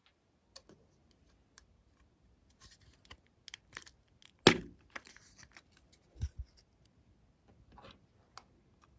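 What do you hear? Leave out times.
Hands handling small plastic toy containers: scattered clicks and taps of plastic.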